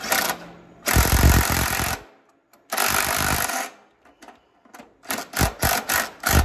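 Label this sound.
power drill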